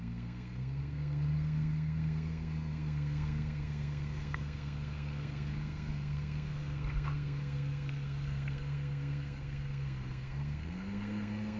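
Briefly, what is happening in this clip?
Watercraft engine running at steady speed, with wind and water rushing.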